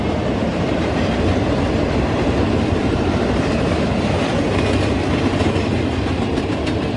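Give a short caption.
Freight cars of a mixed freight train, tank cars and boxcars, rolling past at speed: a steady rumble of steel wheels on rail with clickety-clack at the rail joints.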